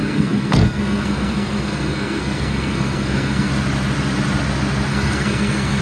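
A truck door slammed shut about half a second in, then the 2002 Ford F-550's 6.8-litre V10 gas engine idling steadily.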